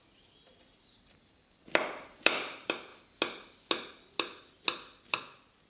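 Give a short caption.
Knife cutting a sugar-crusted sponge cake on a ceramic plate, the blade clicking sharply against the plate with each downward push.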